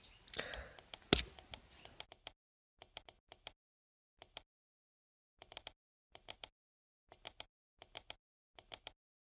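Computer mouse button clicking, mostly in quick pairs like double-clicks, about a dozen times with near silence between them; the loudest click comes a little over a second in.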